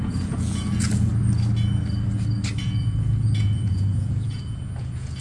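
A steady low mechanical hum runs throughout, with a few light clicks and knocks about half a second in and again about two and a half seconds in.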